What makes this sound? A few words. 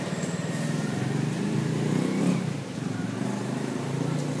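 traffic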